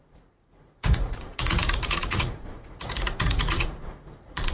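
Typing on a computer keyboard: quick runs of key clicks starting about a second in, broken by short pauses.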